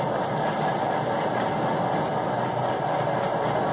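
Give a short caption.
A steady mechanical drone, like a motor running, holding even throughout.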